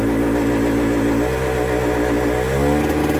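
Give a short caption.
Belarus MTZ-52 tractor's D-50 four-cylinder diesel running on a cold start, blowing white smoke. It runs steadily.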